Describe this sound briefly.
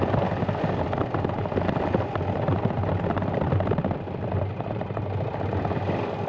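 Yamaha G2 golf cart's single-cylinder four-stroke engine running under load as the cart is driven over rough grass and gravel, with a dense, rapid rattle.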